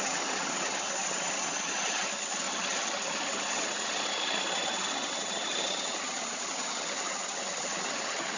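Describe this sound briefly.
A Lockheed C-130 Hercules' four turboprop engines running steadily while the aircraft stands parked, propellers turning. A steady high turbine whine sits over the dense propeller and engine noise.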